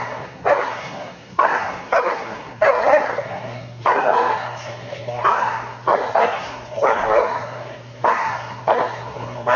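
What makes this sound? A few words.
dog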